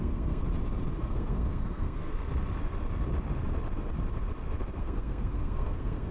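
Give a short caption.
Motorcycle on the move: steady low engine and road rumble with wind buffeting the microphone, and a faint steady whine above it.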